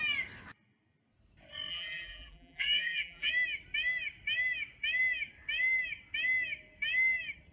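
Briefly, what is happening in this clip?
Indian peafowl (peacock) giving loud, nasal, arched calls in quick series. A few come.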